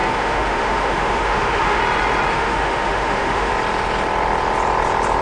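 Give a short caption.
Portable electric air compressor running steadily while inflating an SUV tyre through its hose.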